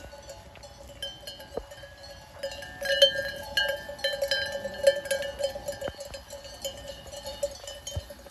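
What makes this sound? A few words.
sheep bell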